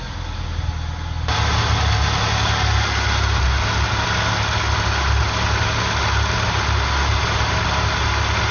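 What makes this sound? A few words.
car engine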